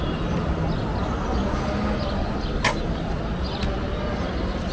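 Open-air ambience: a steady low rumble with faint bird chirps over it and a few sharp clicks, the loudest about halfway through.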